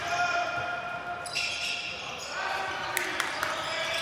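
Basketball game sounds echoing in a gym: a ball bouncing on the hardwood court with a few sharp knocks near the end, over spectators' voices.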